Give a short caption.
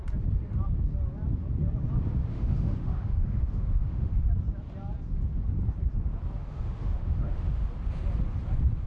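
Wind blowing across the microphone, a loud uneven low rumble that rises and falls in gusts, with faint voices of people nearby mixed in.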